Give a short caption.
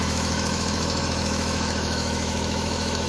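Massey Ferguson 9500 tractor's diesel engine running steadily under load as it pulls a three-bottom mouldboard plough through the soil.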